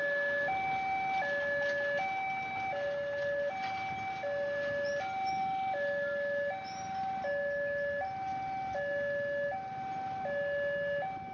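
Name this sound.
level crossing alarm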